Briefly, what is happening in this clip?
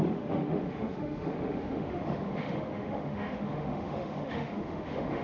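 MF77 Paris Métro train running, heard from inside the car: a steady rumble with a low humming tone, and irregular sharp clacks of the steel wheels over rail joints.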